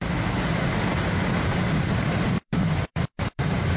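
Motorbike traffic riding through floodwater: a steady wash of engine and water noise. From about two and a half seconds in, the sound is cut up by repeated brief dropouts in the audio.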